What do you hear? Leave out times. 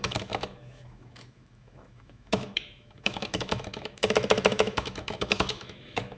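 Typing on a computer keyboard.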